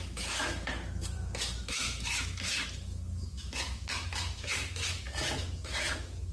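Repeated rasping scrapes, about two to three strokes a second and somewhat irregular, over a low steady hum.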